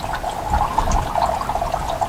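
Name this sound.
water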